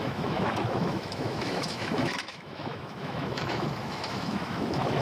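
Wind buffeting the microphone over the wash of the sea around a small open boat, with scattered knocks and rattles as a crab pot is handled.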